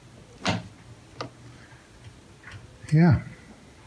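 Sharp metallic clicks from a Boxford AUD metal lathe's carriage controls worked by hand: a loud click under a second in, a lighter one about a second in, and a faint one later.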